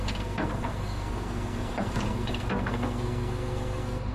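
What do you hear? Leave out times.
Rollback tow truck's engine running steadily while the bed is worked.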